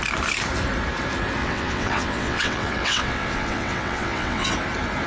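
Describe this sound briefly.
Green-cheeked conure biting and chewing a chunk of apple: fairly quiet, scattered short crunches and beak clicks.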